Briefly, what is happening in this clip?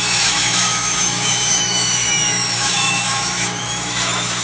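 Table saw running and crosscutting small maple blocks into bowl segments over a steady motor hum.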